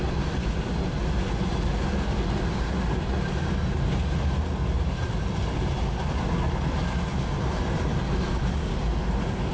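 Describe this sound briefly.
Freight cars of a long mixed freight train, covered hoppers and tank cars, rolling past close by: a steady, loud rumble of steel wheels on rail.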